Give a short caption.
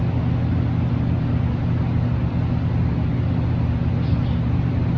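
A steady low mechanical hum with no change in level, with short high chirps from pet birds scattered through it.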